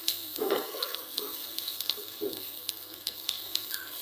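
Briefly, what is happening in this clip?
Chopped onions, ginger and green chillies sizzling in a little oil in a non-stick frying pan, stirred with a silicone spatula that scrapes and taps the pan a few times.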